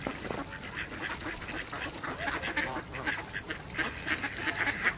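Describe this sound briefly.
A flock of mallards quacking and chattering over one another without a break, mixed with calls from Canada geese.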